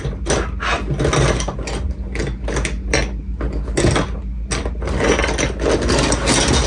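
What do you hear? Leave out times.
Light clicks, taps and rustling of art supplies and a sleeve being handled on a desk.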